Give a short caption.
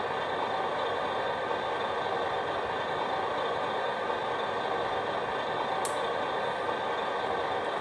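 Servonaut sound module in a 1/14 scale RC Volvo FH16 playing a steady diesel truck engine sound through the model's speaker.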